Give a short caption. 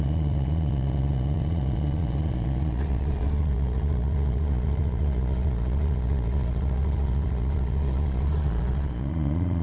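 V-twin cruiser motorcycle engine running at road speed, a steady low note under wind rush.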